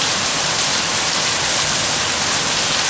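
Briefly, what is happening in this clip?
Steady rain falling: an even, unbroken hiss of countless drops, brightest in the high range.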